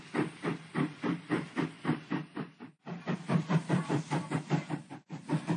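Steam locomotive chuffing at an even pace, about three hissing puffs a second, with two brief breaks in the rhythm.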